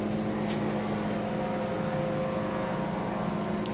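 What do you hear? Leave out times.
A motor engine running steadily.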